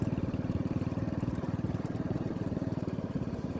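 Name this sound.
motorcycle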